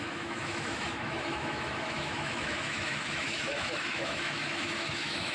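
Water gushing out of the drain of a jetmatic pump's pressure tank, a steady strong rush that grows a little louder. The tank is being drained to flush it clean.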